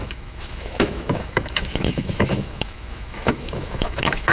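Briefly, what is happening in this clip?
Black electrical tape being pulled off the roll and wrapped around a wiring harness. Irregular rustling and crackling, with sharp clicks as the wires and tape roll are handled.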